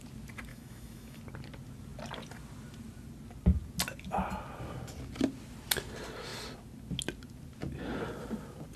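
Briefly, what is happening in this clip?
Close-miked mouth sounds of someone swigging Malibu rum straight from the bottle: small wet clicks and swallows.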